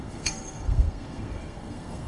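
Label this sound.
tuning fork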